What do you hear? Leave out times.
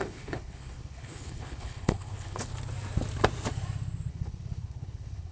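Kubota DC70 Plus combine harvester's diesel engine idling with a steady low pulsing hum.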